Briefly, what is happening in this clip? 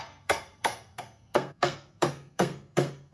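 A hammer striking nails to drive them through the wood of a cabinet and free them.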